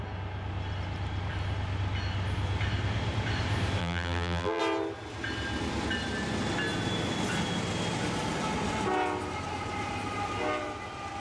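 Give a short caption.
Eastbound freight train led by three GE diesel locomotives, two Dash 9-44CWs and an ET44AC, approaching and passing. The engines' low rumble grows steadily louder.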